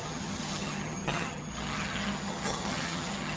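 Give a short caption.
Concrete mixer truck's diesel engine running steadily while the drum discharges concrete.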